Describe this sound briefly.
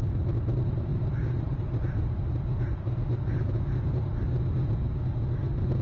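Steady low rumble, with a faint short high note now and then.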